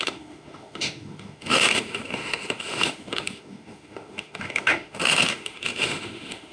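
Plastic sachet of seasoned flour mix crinkling in short bursts as it is shaken out over a bowl of flour, then a metal spoon scraping into the flour in a glass bowl.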